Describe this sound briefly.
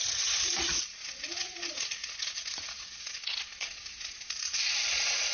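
Food sizzling as it fries in a pan while being stirred, with a few clicks of the utensil.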